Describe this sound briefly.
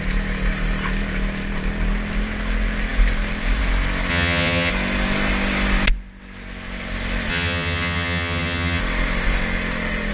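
TGB Blade 550SE quad's single-cylinder engine running under throttle along a rough trail.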